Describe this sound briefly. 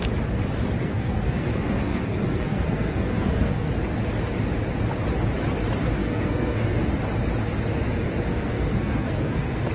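Steady rush of churning water flowing out below a dam powerhouse, an even noise with no breaks.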